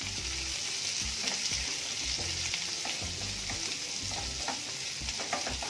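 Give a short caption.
Sliced onions and green chillies sizzling in hot oil in a nonstick kadai, stirred with a wooden spatula that scrapes and knocks softly against the pan. The onions are being sautéed until soft.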